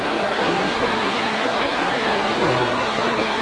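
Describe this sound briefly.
A creek rushing steadily: an even wash of running water.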